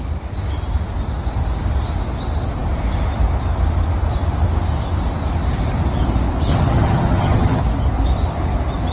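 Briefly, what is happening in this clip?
Outdoor garden ambience: a steady low rumble under faint, scattered small bird chirps.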